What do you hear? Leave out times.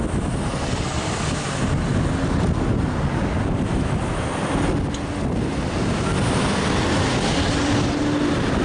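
Freight train cars rolling through a level crossing, wheels clattering on the rails, while the crossing bells ring steadily.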